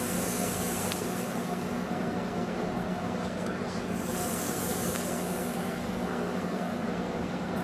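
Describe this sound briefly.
Two long breathy hisses.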